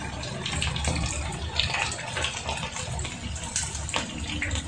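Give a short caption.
Battered cauliflower florets deep-frying in hot oil in a steel kadai: a steady crackling sizzle of many tiny pops.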